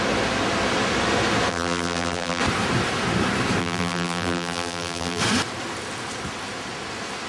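Outdoor street noise on a camcorder microphone: a steady rumble and hiss with no clear single source, which drops suddenly to a quieter hush about five and a half seconds in.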